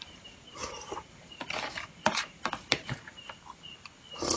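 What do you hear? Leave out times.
Close-up eating sounds: a metal spoon clicking and scraping against a plastic plate, and wet slurps and smacks as rice in young coconut water and milk is eaten off the spoon.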